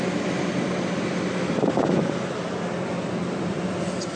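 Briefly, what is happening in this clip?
Vehicle driving on a highway, heard from inside the cab: a steady engine and road hum.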